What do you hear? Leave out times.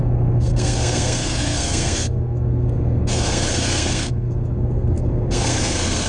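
Motor-driven wire brush wheel of a key machine running with a steady hum.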